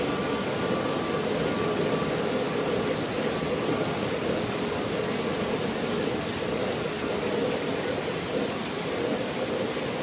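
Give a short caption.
Steady rushing splash of water falling down a man-made rock-wall waterfall.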